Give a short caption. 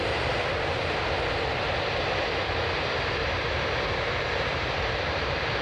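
Cessna Citation X's twin Rolls-Royce AE 3007C turbofan engines on final approach with the landing gear down: a steady loud jet roar.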